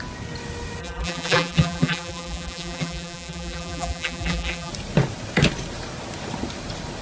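A few sharp clicks and knocks of handling around a baby's plastic feeding-seat tray during fork-feeding. The loudest comes about one and a half seconds in and is followed by two lighter ones, and a second pair of clicks comes a little past the five-second mark.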